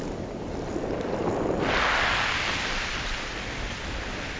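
Ocean surf washing continuously, with a wave breaking and rushing up loudly about two seconds in. Wind buffets the microphone underneath.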